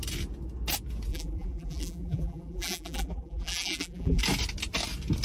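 Duct tape being pulled off the roll and torn in a car: a few clicks and rustles of handling, then two longer ripping stretches in the second half.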